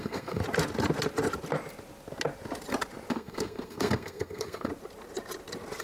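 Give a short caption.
Irregular plastic clicks, taps and knocks of a dishwasher motor pump unit being handled and slid onto its pump housing.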